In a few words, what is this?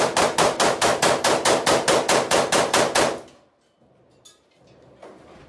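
gunfire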